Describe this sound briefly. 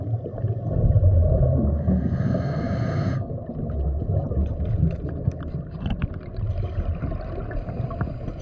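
Scuba diver breathing through a regulator underwater.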